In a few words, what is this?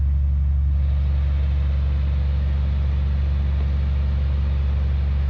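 diesel engine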